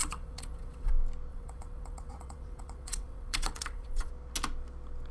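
Loud computer keyboard typing: quick runs of keystroke clicks near the start and again from about two and a half to four and a half seconds in. A dull low thump comes about a second in.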